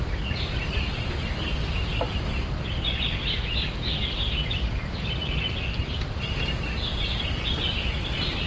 成功橋, 埔里鎮成功里, Puli Township - Under the banyan tree
Under the banyan tree, Birds call, Rain drops, Traffic Sound